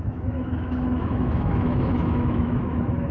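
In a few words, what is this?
train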